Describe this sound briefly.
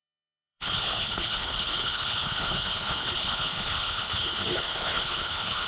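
Beaten egg cooking in a hot earthenware ttukbaegi pot over high heat.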